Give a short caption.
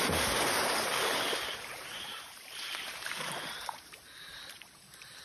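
An alligator splashing into a creek.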